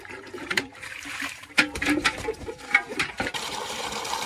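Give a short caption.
A few knocks and clanks as a cooking pot is set down under an outdoor tap.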